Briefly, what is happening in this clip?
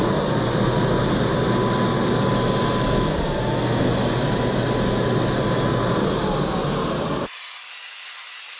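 Wagner Flexio 590 HVLP paint sprayer running while spraying: a steady rushing air hiss from its turbine with a constant high whine.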